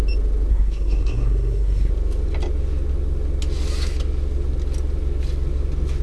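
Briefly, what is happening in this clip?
Rally car's engine idling steadily, heard from inside the cabin.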